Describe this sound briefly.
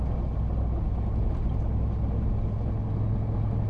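Semi truck's diesel engine running at a steady low drone, heard from inside the cab, with road and tyre noise underneath.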